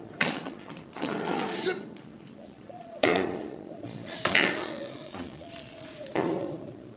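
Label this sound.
knocks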